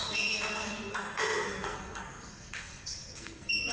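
Table tennis ball being hit by bats and bouncing on the table during a rally: a handful of sharp, ringing clicks at uneven intervals, the loudest about one and a half seconds in and just before the end.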